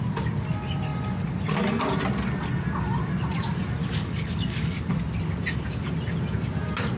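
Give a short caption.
Domestic chickens clucking now and then over a steady low background noise.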